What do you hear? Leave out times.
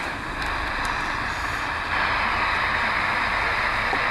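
Shortwave receiver (DEGEN DE1103) in SSB mode tuned to 10635 kHz, giving steady static hiss and noise.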